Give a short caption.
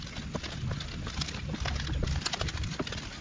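Hand digging in hard red clay: a digging tool striking and scraping the soil, with many irregular knocks, over a steady low rumble.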